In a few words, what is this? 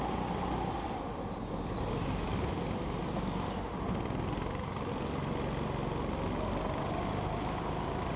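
go-kart engine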